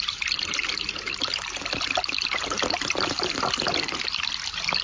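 Water trickling and gurgling steadily, in small irregular splashes.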